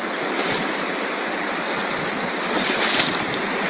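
Rapids of a shallow, rocky river rushing over stones, a steady hiss of water.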